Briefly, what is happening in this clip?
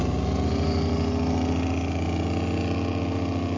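Two drag cars launching side by side at full throttle.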